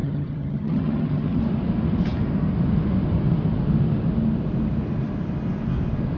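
Belgian coastal tram standing at the platform, its onboard equipment humming steadily over a low rumble, with a few light clicks.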